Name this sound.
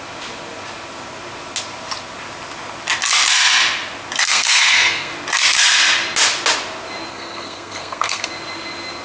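airsoft pistol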